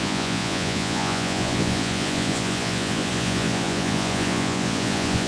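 Big ocean surf breaking and whitewater washing in: a steady, even rushing noise with no separate events.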